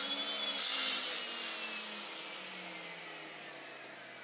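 Table-mounted circular saw winding down after being switched off, its whine falling steadily in pitch and fading. A few harsh hissing bursts in the first two seconds as the sled passes the still-spinning blade.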